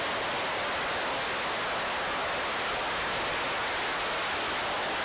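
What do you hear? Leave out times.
Small gas turbines of a Gravity Industries jet suit.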